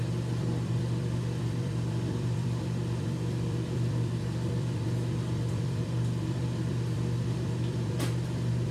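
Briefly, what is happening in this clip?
A steady low machine hum that does not change.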